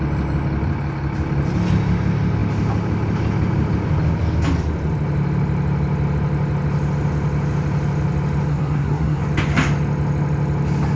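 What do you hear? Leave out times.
Bus engine and transmission heard on board as the bus slows to a stop.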